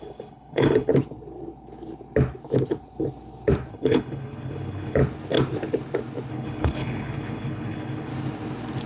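Scattered knocks and clatters from a phone being handled and shifted, about eight of them over several seconds. A low steady hum comes up about halfway through.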